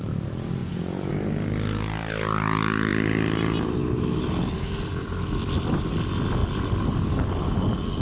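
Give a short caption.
Small motorcycle engine under way while riding.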